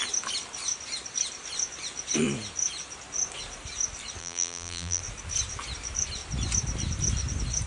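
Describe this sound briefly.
An insect chirping in steady, even pulses.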